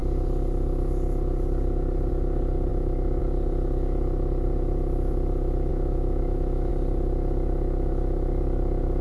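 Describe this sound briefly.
Steady low engine hum with a stack of even, unchanging tones, heard from inside the cabin: the 2011 VW Caddy Mk3's engine idling.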